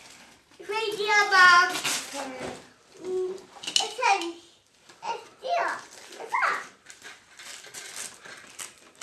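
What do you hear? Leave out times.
A young child talking and vocalizing in short, high-pitched bursts while wrapping paper rustles and tears as a present is unwrapped.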